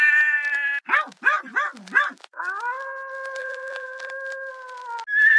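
A string of different animal calls one after another: a short high call, four quick calls that swoop up and down, one long steady call of about two and a half seconds, then a wavering high call near the end.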